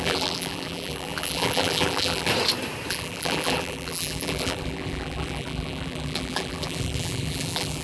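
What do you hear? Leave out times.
Street-food stall cooking sounds.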